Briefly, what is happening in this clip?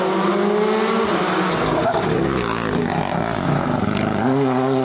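Rally car engines at full throttle on a stage, revving up and dropping back through the gear changes, in three separate passes, one of them a Škoda Fabia rally car.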